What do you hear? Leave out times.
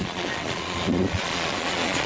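Citroen C2 rally car's engine running hard under load, heard inside the cabin, its revs rising and falling, over steady tyre and road noise from a loose dirt road.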